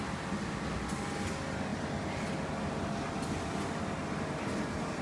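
Bubble mailer bag making machine running: a steady mechanical hum with a faint tick now and then.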